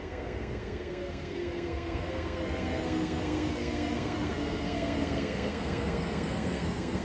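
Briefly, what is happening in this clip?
Kintetsu 1240 series electric train pulling into the station and braking, wheels rumbling on the rails. Its motor whine falls in pitch as it slows, and the sound grows louder as the cars come alongside.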